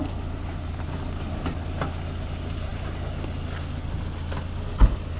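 Steady low engine drone, with a few faint knocks and one sharper thump about five seconds in.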